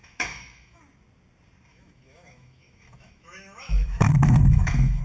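Two compound bows shot about a second apart, each release a sharp snap of the string that fades quickly. Later comes a louder, low rumble with knocks, and voices over it.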